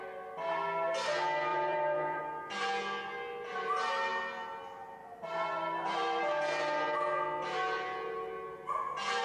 Via Bossi, Pavia, Italy - Another concert for bells and dog
Sunday concert from the same church and the same dog
4 November 2012